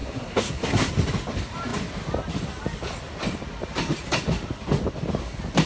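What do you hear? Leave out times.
MEMU electric passenger train running, heard from its open doorway: a steady rumble with wheels clacking over rail joints.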